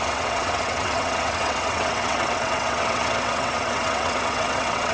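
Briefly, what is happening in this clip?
Steady mechanical running noise of a 16mm film projector, with a constant hiss and a few steady humming tones.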